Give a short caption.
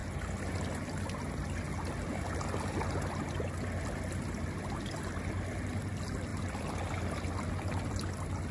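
Steady rushing of water, with a low steady hum underneath.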